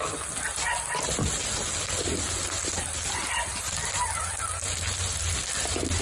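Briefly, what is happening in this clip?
Onions and tomatoes frying gently in a kadai.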